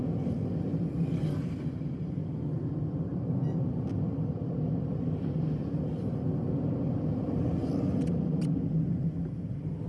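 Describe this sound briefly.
Car engine and road noise heard from inside the moving car's cabin: a steady low rumble whose engine pitch rises and falls as the car speeds up and slows down.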